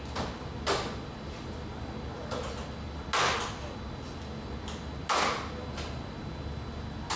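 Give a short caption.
Sharp plastic clicks and knocks as an LED grow-light bar and its clips are handled and fitted onto a PVC pipe frame. There are a handful of them.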